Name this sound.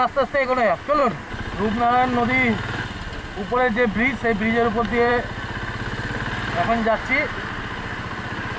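motorcycle engine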